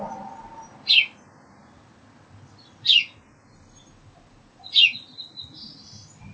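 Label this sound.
bird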